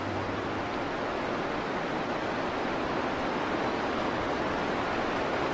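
Shallow rocky stream rushing over stones: a steady hiss of running water that grows slightly louder.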